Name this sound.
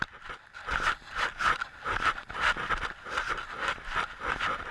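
footsteps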